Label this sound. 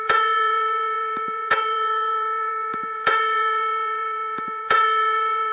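piano note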